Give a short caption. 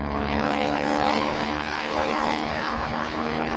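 Aerobatic biplane's piston engine and propeller droning through stunt manoeuvres. The engine note rises and falls in pitch and swells and fades several times as the plane loops and passes.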